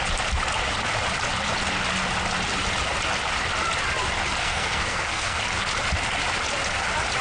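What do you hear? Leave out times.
Water from a Coalbrookdale cast-iron tiered fountain's jet spraying and splashing down onto its basins, a steady splashing hiss.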